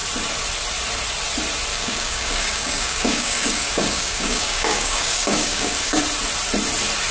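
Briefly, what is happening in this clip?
Chopped tomatoes with dried chilli frying and sizzling in a steel kadai, cooking down after salt was added to soften them quickly. A steel ladle stirs and scrapes through the mixture.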